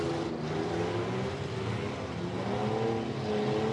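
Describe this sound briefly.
Several demolition derby minivans, mini pickups and SUVs running and revving their engines at once, their pitches overlapping and rising and falling as they drive around the pit.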